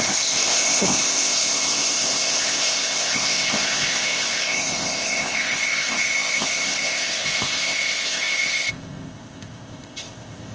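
A machine runs loudly and steadily with a thin, high whine over a hiss. It cuts off suddenly about eight and a half seconds in, leaving quiet room sound with a light knock.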